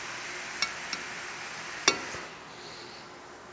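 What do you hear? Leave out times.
Light metallic clicks as a ball bearing is handled and set into the bearing bore of a Honda CT70's aluminium crankcase half.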